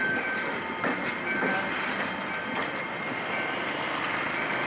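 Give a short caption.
Passenger train coaches rolling past on departure, their wheels knocking sharply over rail joints several times amid a steady rumble.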